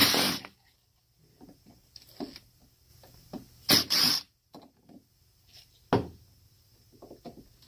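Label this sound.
impact driver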